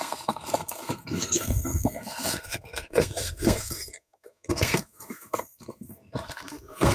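Packaging and cardboard box being handled while parts are unpacked: irregular rustling, scraping and crunching, with a sharper knock near the end.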